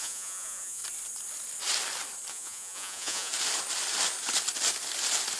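Dry bamboo leaves rustling and soil being scraped as a bamboo shoot is dug out by hand with a knife: a series of short swishes and scrapes, more frequent in the second half, over a steady high hiss.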